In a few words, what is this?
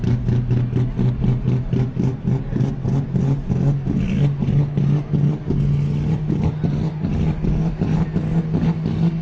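diesel engine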